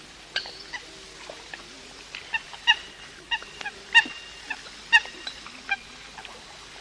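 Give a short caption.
Eurasian coots calling.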